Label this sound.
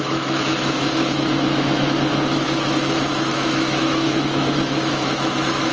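belt grinder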